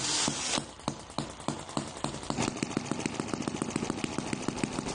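A cordless drill spins a 1cc model sideshaft engine over for under a second, and the engine catches. It then runs on its own with sharp, regular firing pops that come faster as it picks up speed.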